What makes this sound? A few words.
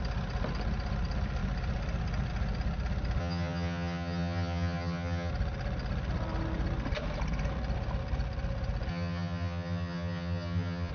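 boat engine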